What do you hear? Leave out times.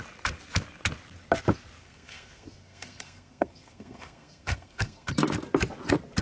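Wooden pestle pounding fresh chilies and garlic in a wooden mortar.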